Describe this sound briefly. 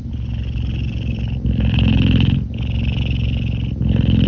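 F2 Savannah cat purring loudly in its sleep.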